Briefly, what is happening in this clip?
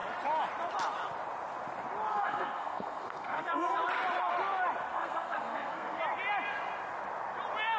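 Voices talking and calling throughout.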